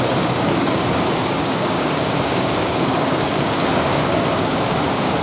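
Steady rushing noise of rough sea surf and wind, with no distinct event standing out.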